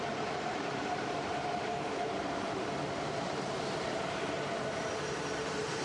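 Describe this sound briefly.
E4 series Max double-decker Shinkansen rolling slowly past along the platform, giving a steady rolling noise of wheels and running gear with a humming tone.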